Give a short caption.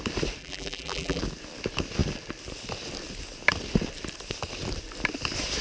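Ski touring uphill in fresh snow: skis shuffling forward on climbing skins, with an irregular patter of pole plants and binding knocks and clothing rustling close to the camera.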